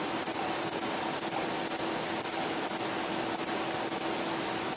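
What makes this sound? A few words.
computer keyboard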